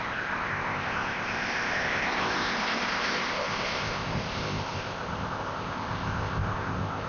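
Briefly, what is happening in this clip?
Road traffic passing on a city street.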